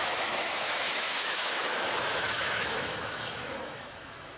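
Jet dragster's turbojet on full afterburner, a loud roar as the car races down the drag strip, fading about three seconds in as the car draws away.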